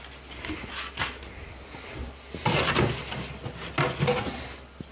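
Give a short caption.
Handling noise from unpacking computer speakers on a wooden desk: irregular knocks and clatter as items and cables are picked up and set down.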